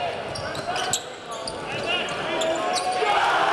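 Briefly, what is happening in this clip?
Live court sound of a basketball game in an echoing gym: the ball bouncing on the hardwood floor as sharp knocks, under indistinct voices and shouts.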